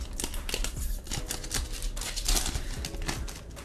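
Foil trading-card booster pack crinkling and tearing as it is ripped open by hand, a dense run of crackles.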